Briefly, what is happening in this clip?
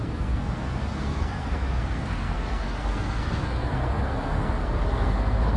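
Street traffic.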